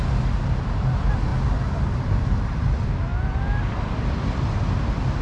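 Wind buffeting the microphone over the wash of surf on the beach, a steady rumbling noise. A faint, brief rising tone sounds about three and a half seconds in.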